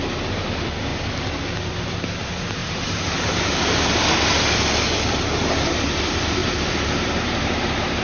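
Steady rain hiss on a wet street with a vacuum truck's engine running low underneath. A louder hiss swells up about two and a half seconds in and fades again a couple of seconds later.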